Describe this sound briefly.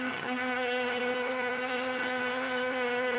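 Multi-spindle CNC wood router with a rotary axis, its spindles running with a steady high whine as the cutters carve spinning wooden balusters.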